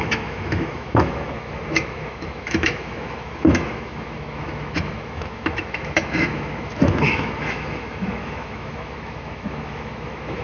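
Irregular clicks and knocks of a screwdriver prying a small mower tire's bead over its rim, with the wheel clamped in a table vise. The sharpest knocks come about a second in and again near the four-second mark.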